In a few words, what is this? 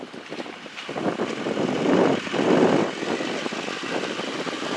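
wind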